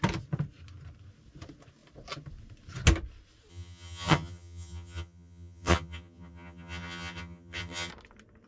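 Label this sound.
van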